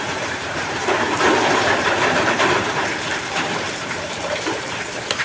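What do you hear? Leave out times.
Light clicks and taps of small metal parts as a motorcycle front brake master cylinder is taken apart and its piston and spring are worked out.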